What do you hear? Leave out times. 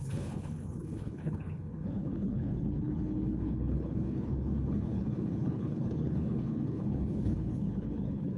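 Inside a moving LiAZ 5292.67 city bus: its Weichai WP7NG280E51 compressed-natural-gas engine and drivetrain running under way.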